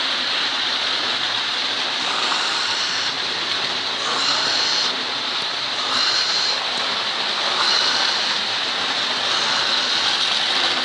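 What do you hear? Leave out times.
Several electric model trains running at once on a layout: a steady whir of small motors and wheels on the track.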